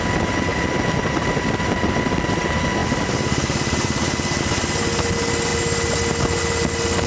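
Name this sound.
helicopter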